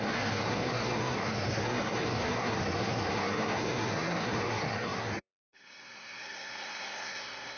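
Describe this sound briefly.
Rushing white water of a rocky stream and small waterfall: a steady, even roar of water.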